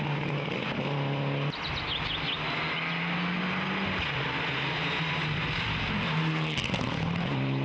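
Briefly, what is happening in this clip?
Rally cars on an asphalt special stage, engines running at steady high revs as each car passes.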